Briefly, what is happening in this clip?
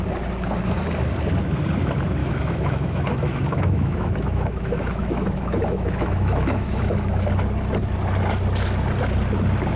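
A 150 hp Mercury four-stroke outboard idling along, running with a quiet, steady low hum, while waves splash against the hull and the propeller churns the water.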